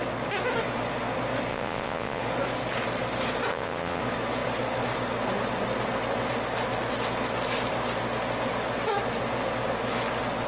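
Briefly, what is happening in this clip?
Squeaker inside a red plush fox dog toy squeaking as a dog chews it: a handful of short squeaks spread out.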